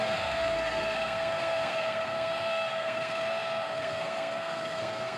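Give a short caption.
Closing stretch of a live band's noise-laden piece: a held tone and a few fainter held tones ride over a dense wash of noise, slowly fading.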